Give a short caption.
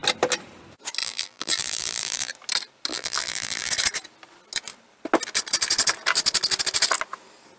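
Metallic clicking and rattling from hand work on a Honda G35 small engine's recoil starter as its housing is taken off.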